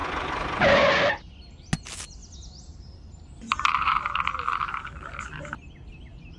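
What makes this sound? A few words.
peanuts pouring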